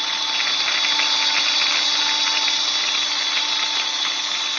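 Mini electric food chopper running steadily, its blades chopping onion inside the small plastic bowl, with a constant motor whine.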